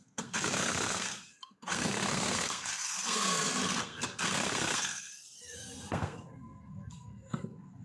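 Power tool running in four bursts of about a second each, with short breaks between, then stopping and followed by a few light clicks of tools.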